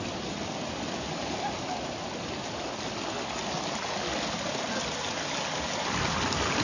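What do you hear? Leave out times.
Ocean surf breaking on rocks and seawater rushing and washing through a rocky tide pool, a steady noise throughout.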